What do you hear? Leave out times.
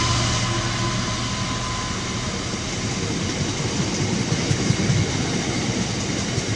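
A Class 66 diesel freight locomotive approaches and runs past.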